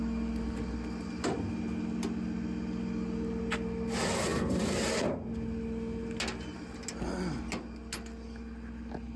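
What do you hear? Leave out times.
A Ford 6.7 L Power Stroke V8 turbo-diesel idling steadily, a constant hum and low rumble, with scattered light clicks and knocks of hands on the steel service-body doors.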